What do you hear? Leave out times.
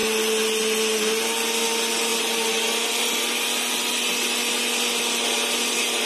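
Electric mixer-grinder running with its small steel dry-grinding jar, milling whole spices and turmeric into fine powder.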